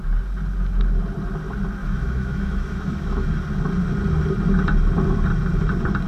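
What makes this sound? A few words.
car engine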